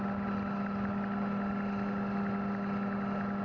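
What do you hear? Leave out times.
Homemade helicopter's engine and rotor running steadily on the ground.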